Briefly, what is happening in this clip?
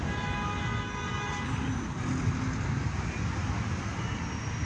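Busy city street traffic: a steady noise of engines and tyres with car horns sounding several times.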